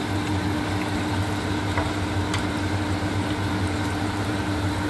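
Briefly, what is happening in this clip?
Oil sizzling steadily in a frying pan as masala-coated sea bream fries on a gas hob, over a steady low hum.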